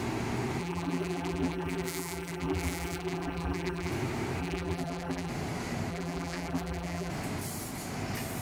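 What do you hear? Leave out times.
Socksteam-MIDI sock boarding machine running steadily.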